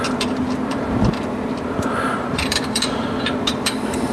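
Small scattered metallic clicks and ticks of a hex lock nut being turned down the threaded body of an engine RPM sensor, more of them a little past the middle, over a steady low hum.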